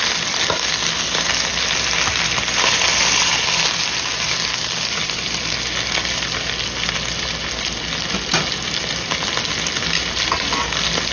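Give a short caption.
Chicken pieces frying in hot olive oil in a pan: a steady sizzle with scattered small pops and crackles, as the outside browns and crisps.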